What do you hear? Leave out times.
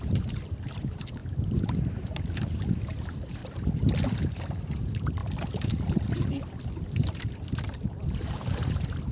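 Wind buffeting the microphone and water slapping against the hull of a small outrigger boat drifting at sea, with a few light knocks.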